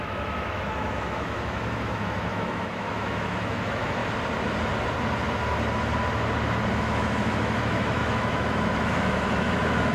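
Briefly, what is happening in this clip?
A train passing through at speed.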